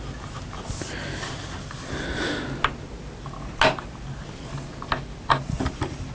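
Handling noise from a wooden-stocked PCP air rifle being felt over on a table: a faint rustle, then a single sharp click of the rifle's metal parts a little past the middle, followed by a few softer clicks near the end.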